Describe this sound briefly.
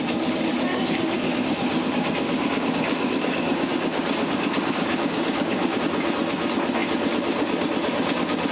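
Small stationary engine running steadily, driving a rice huller by a flat belt, with the huller grinding paddy as it is fed in through the hopper.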